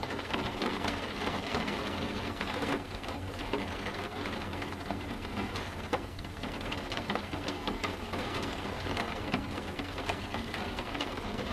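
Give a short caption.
Soft, steady rain: a dense, even patter of small drops tapping over a constant wash of rainfall.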